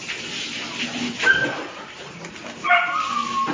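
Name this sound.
dog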